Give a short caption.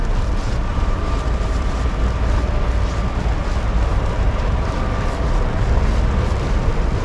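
Steady low vehicle rumble with a faint high whine that comes and goes.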